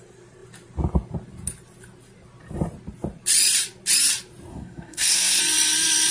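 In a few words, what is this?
electric screwdriver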